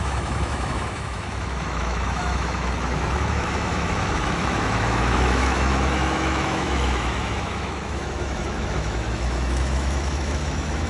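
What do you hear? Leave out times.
Heavy truck engine idling, steady and low-pitched.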